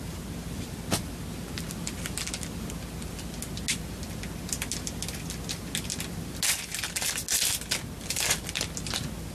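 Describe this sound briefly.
Plastic trading-card booster pack wrapper being handled and torn open.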